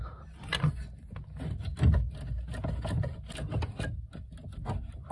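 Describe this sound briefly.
Metal pedal-box parts of a Ford Escort Mk3 being worked by hand as the pedal pivot bar is pulled through: small clicks, knocks and rattles.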